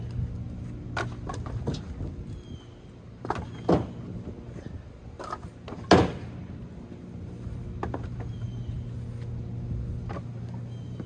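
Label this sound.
firewood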